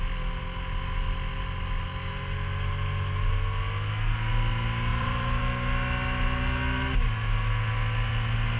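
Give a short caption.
Motorcycle engine heard from an onboard camera, its pitch rising under acceleration and easing off between bends.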